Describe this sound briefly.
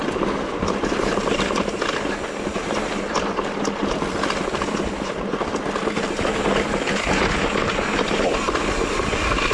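Electric mountain bike clattering and rumbling over a rough, rocky track, a steady loud rattle with many small knocks throughout.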